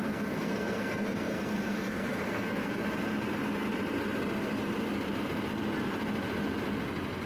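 Combine harvester's diesel engine running steadily up close, a continuous mechanical hum with a held low tone that shifts slightly near the end.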